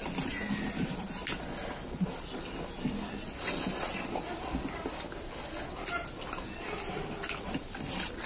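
Eating sounds from two people eating rice and pork curry with their hands: chewing and mouth smacks, with fingers squishing and mixing rice on the plates, heard as scattered soft clicks.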